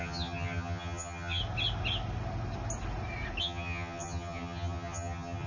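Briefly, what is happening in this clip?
Several wild birds singing and calling in the trees, a mix of varied chirps and short phrases.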